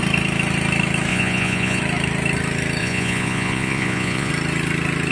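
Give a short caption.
Small Robin gasoline engine running steadily at a constant speed, driving a water pump.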